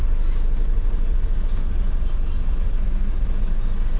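Steady low engine and road rumble heard inside the cab of a vehicle creeping along in traffic.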